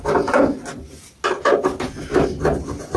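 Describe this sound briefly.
Screwdriver turning screws out of a microwave's sheet-metal outer cover: irregular scraping and rasping with a few sharp clicks of the tip on the screw and metal.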